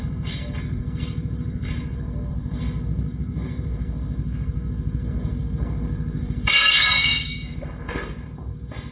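A single loud metallic clang, ringing on for about half a second, about two-thirds of the way in, over a steady low pulsing machine hum.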